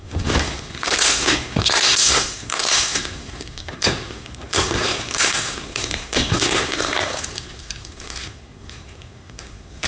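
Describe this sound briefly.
Glossy slime full of foam beads and glitter being kneaded and squished by hand, giving runs of many small squishy pops and clicks.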